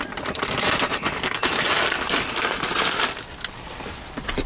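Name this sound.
food pouring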